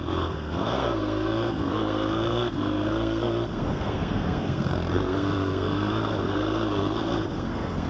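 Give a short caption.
Honda CRF230 dirt bike's single-cylinder four-stroke engine under hard riding, heard close from on board. It repeatedly rises and falls in pitch as the throttle is opened and shut and the rider shifts through the gears.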